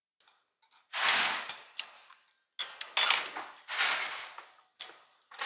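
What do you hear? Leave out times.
Breathy mouth sounds of people eating hot beef-bone soup at the table.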